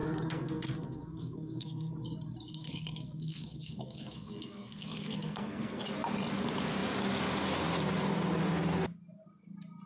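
Hands handling a motorcycle stator, its wiring and rubber grommet inside an aluminium magneto cover: scattered light clicks and rubbing, over a steady low hum that cuts off suddenly about nine seconds in, leaving only faint clicks.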